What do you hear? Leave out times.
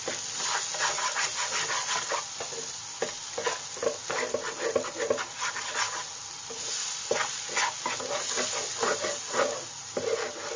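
Spiced green-pea paste sizzling in hot oil in a pan while a spatula stirs and scrapes it in repeated quick strokes; the paste is being fried until it turns dry.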